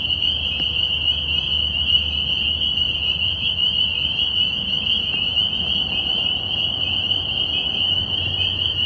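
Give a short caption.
A dense chorus of northern spring peepers: many high-pitched peeps overlapping into one steady, unbroken ring.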